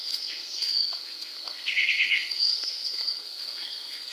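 Rural outdoor ambience: insects sing steadily at a high pitch while birds give short sweeping whistled calls. A brief burst of rapid chirping comes about two seconds in and is the loudest thing.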